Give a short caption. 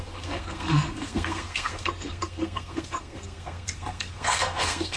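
Close-miked eating sounds: wet chewing, lip smacks and slurping of glass noodles, with many short sharp mouth clicks and a few longer slurps. A steady low hum runs underneath.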